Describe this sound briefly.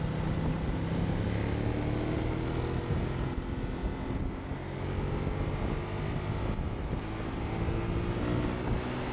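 Ducati Monster 821's L-twin engine running at road speed, its pitch rising and falling several times with throttle and gear changes. Steady wind rushes over the microphone throughout.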